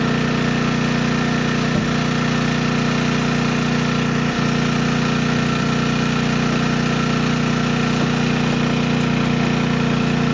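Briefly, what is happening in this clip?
A small engine droning steadily at one constant speed, with a few faint brief knocks.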